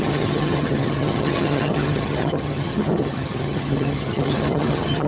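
Train running over a railway bridge, heard from aboard: the wheels make a steady rumble on the rails, with a series of clacks from about one and a half seconds in.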